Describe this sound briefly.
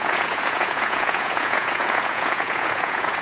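Audience applauding steadily, a dense even clatter of many hands clapping in approval of a line in a campaign speech.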